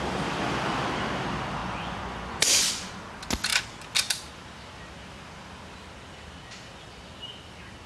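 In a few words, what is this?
air rifle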